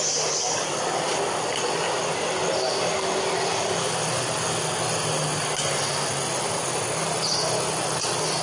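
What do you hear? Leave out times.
Jungle ambience: a steady high drone of insects.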